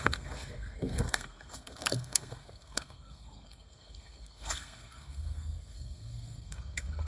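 Fishing gear being handled and cast: a string of sharp clicks and taps from a baitcasting rod and reel as live frog bait goes out onto the water. A low steady rumble sets in about halfway through.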